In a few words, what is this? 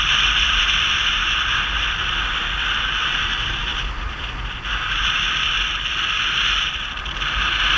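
wind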